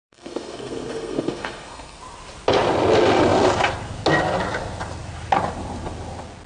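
Skateboard wheels rolling, louder from a little under three seconds in, with several sharp clacks of the wooden board hitting the ground.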